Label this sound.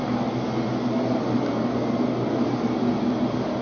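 machine hum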